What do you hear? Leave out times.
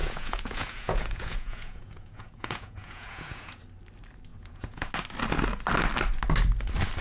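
Silver foil bubble-wrap mailer crinkling and tearing as it is pulled and wrestled open.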